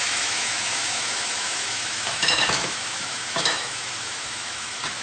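Frying pan sizzling steadily, a even hiss, as jaggery syrup goes into hot ghee-roasted flattened rice (aval) and banana. Two brief clatters about a second apart come midway.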